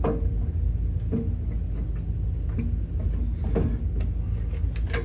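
Scattered light metal clicks and knocks of a Nylock nut and bolt being fitted by hand, a cluster of them near the end, over a low steady hum.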